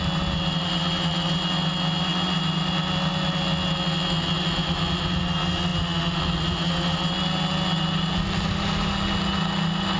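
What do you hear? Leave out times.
Quadcopter's electric motors and propellers running steadily in a hover, heard close up from the camera mounted on the drone: a loud multi-tone whine over a low hum.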